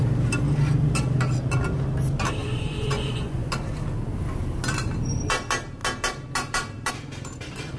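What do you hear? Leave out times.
Cleaver and flat spatula scraping and clanging on a large steel griddle over sizzling chopped meat.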